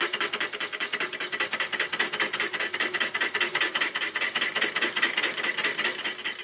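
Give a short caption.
Milling-machine spindle turning a boring tool inside the bore of a cast iron bearing block, the cutter scraping a light skim cut in a fast, even rhythm.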